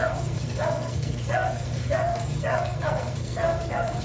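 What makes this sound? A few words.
washing machine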